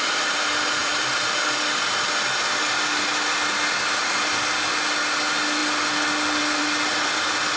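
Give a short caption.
Both spindles of a 1325 double-spindle CNC router running, their V-bits engraving a board: a steady spindle whine with cutting noise.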